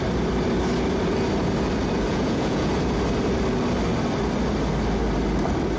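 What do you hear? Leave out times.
Porsche Boxster's engine running steadily at cruising speed with the top down, mixed with constant wind rush and tyre noise in the open cockpit.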